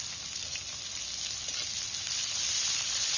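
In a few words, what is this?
frying onions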